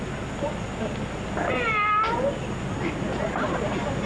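A single drawn-out meow-like call, about two seconds in, its pitch dipping and then rising again.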